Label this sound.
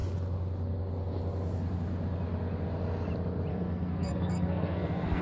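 boat motor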